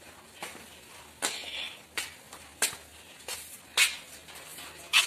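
Footsteps on a concrete walkway, about six short sharp steps spaced roughly two-thirds of a second apart.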